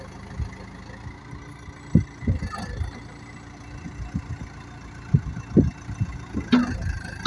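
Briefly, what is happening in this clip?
Terex TX760B backhoe loader's diesel engine running while the backhoe boom is worked and folded in.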